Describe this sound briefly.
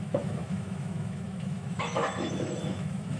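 Cucumber and yardlong bean pieces frying in oil in an aluminium kadai, with scattered small crackles and ticks over a steady low hum.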